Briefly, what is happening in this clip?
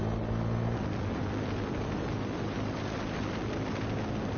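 Motorcycle engine running on the move.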